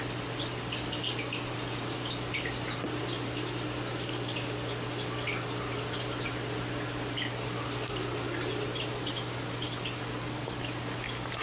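Fish tank water dripping and trickling in small scattered ticks over a steady low hum, with one sharper click about three seconds in.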